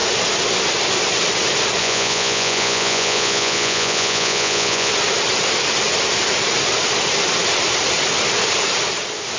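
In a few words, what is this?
creek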